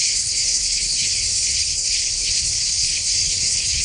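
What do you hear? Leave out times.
A chorus of insects buzzing, high-pitched and dense.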